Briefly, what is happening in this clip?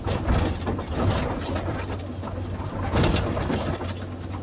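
Excavator's diesel engine running steadily, heard from inside the cab.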